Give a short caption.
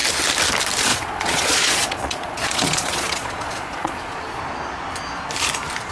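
Tissue paper crinkling and cardboard boxes being handled as a box is opened and rummaged through, in irregular rustling bursts.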